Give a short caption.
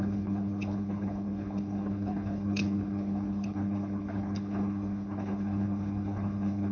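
Midea front-loading washing machine's drum motor running as the drum turns the wet load of clothes.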